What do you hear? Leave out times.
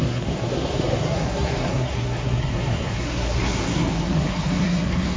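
Riding on a two-wheeler through city traffic: the engine and road noise run steadily, with a heavy low rumble throughout.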